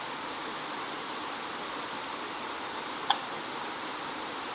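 Steady outdoor background hiss, with a single light click about three seconds in.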